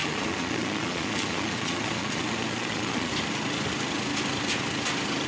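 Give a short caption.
A small engine running steadily under a moving vehicle.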